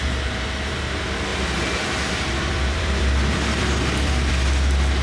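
Low rumble of road traffic that swells and fades about two and a half to four and a half seconds in, over a faint steady hum.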